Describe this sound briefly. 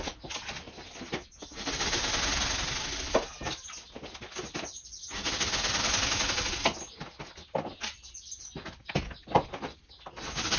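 Plaster being worked along a long molding mould.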